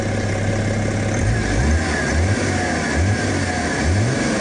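BMW 535d's twin-turbo three-litre straight-six diesel, tuned to about 400 hp, idling and then revved in several short throttle blips, about one a second, from about one and a half seconds in.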